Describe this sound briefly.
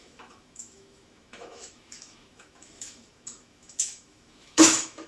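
Small plastic spring clamps being taken off a glued balsa fuselage.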